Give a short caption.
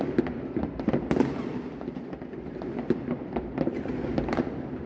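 Many fireworks going off across a city at once.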